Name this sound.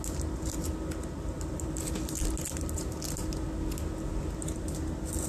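candy wrapper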